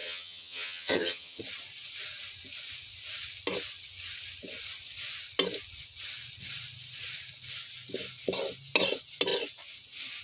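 A metal spoon stirring and scraping grated coconut around a wok as it dry-roasts over low heat, with irregular scrapes and clinks against the pan over a steady soft hiss. The strokes come closer together near the end.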